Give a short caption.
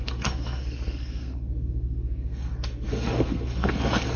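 Nylon backpack being handled.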